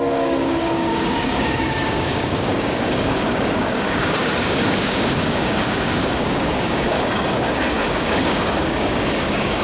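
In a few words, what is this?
freight train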